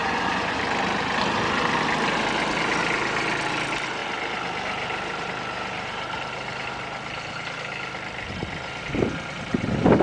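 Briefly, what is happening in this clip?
Compact tractor engine running steadily while pulling a plough through garden soil.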